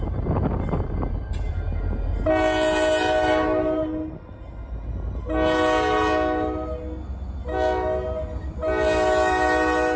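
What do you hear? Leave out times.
EMD SD40-2W diesel locomotive sounding its air horn in the grade-crossing pattern, two long blasts, a short one and a long one, over the low rumble of its 16-cylinder two-stroke engine as it passes close by. After the horn the freight cars roll by with wheel squeal and a few clanks.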